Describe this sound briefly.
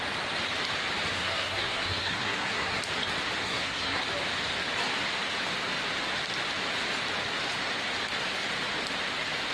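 Heavy rain falling steadily on leaves and ground.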